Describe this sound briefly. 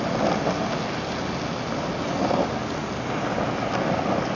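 Oxy-acetylene torch flame (DHC2000, #2 tip at low pressure) hissing steadily while it melts a pure cast iron filler rod into a cast iron intake manifold.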